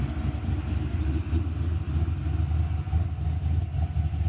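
Box Chevy Caprice's V8 idling loud with a choppy, uneven low rumble from its exhaust.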